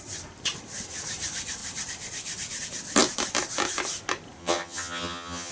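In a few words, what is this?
hand rubbing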